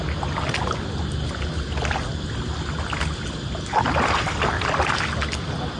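Small waves lapping in the shallows under a steady low wind rumble, with faint clicks. About three and a half seconds in there is a sharp tick, then a second or so of splashy hiss.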